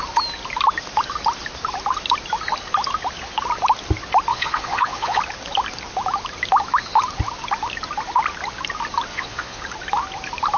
River Skirfare, Litton, Skipton, UK - Roaring river
Hard to believe that yesterday you didn’t want to fall in while walking over the stepping stones. And today you could walk across the river (if you could call it that) without using the stepping stones and you really had to try to get your boots wet.
England, United Kingdom